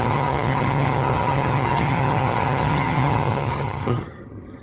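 Electric stand mixer running steadily, its flat beater churning thick banana bread batter in a metal bowl, with a steady motor whine. The sound stops abruptly with a click about four seconds in.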